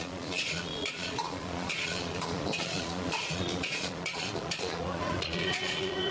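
Metal ladle scraping round a large metal kadai, stirring thick kadai chicken gravy, about two strokes a second over a steady low hum.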